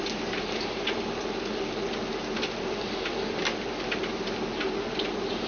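Beer-battered walleye frying in an electric deep fryer: the hot oil sizzles steadily, with scattered crackles and pops.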